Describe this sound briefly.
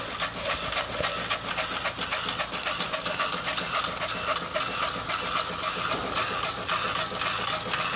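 Quarter-scale model 1915 Case steam traction engine running under steam: steady hissing over a fast mechanical ticking.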